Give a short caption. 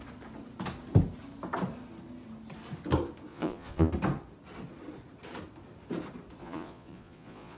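Irregular wooden knocks and bumps, a dozen or more, as a heavy cedar shelf is lifted and pushed into place against a plank wall, with a few louder thuds.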